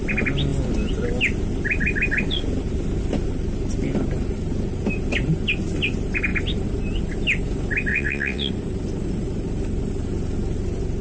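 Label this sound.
bird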